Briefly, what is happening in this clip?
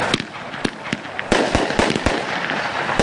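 Broekhoff Tornado Superset consumer firework cakes firing a rapid, continuous barrage of shots and bursting stars.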